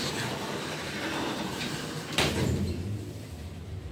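Sliding doors of a 1992 Semag traction elevator closing, shutting with a sharp thud about two and a half seconds in. After that the shop's background noise drops and a low hum remains.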